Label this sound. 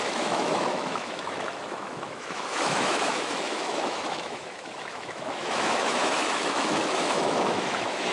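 waves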